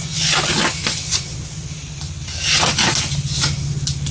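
Paper pages of a disc-bound planner being turned and handled: soft paper rustles, once about half a second in and again around three seconds in, over a faint low hum.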